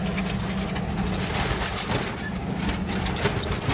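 A 1949 Chevrolet tow truck's engine running steadily while the truck drives along, heard from inside the cab with a low, even drone. From about halfway through come repeated short clatters and rattles.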